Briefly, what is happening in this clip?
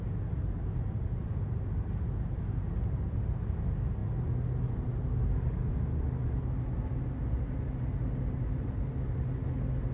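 Cabin noise of a Mercedes-Benz car cruising at very high speed, around 180 km/h: a steady low engine drone over tyre and wind rush.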